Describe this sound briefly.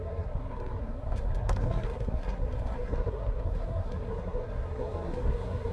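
Car driving on a wet road: a steady low rumble of engine and tyres, with scattered sharp ticks throughout.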